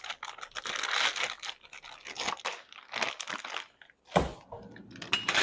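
Plastic zip-lock bag crinkling and rustling as it is pressed shut and handled, then a single thump about four and a half seconds in, followed by more rustling.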